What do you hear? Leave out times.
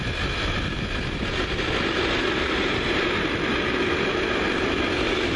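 Container freight train passing close by at speed behind a Siemens Taurus electric locomotive: a steady, unbroken rumble and rattle of the wagons' wheels on the rails.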